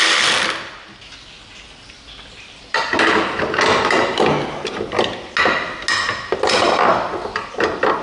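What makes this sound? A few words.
power drill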